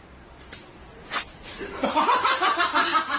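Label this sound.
laughter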